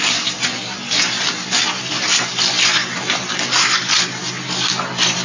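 Dry leaf litter crackling and rustling in irregular short bursts as macaques move over it, with a faint low steady hum underneath.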